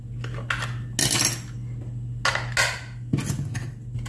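AA batteries being fitted into a plastic battery compartment, giving a handful of separate sharp clicks and clinks of metal on plastic over a few seconds. A faint steady low hum runs underneath.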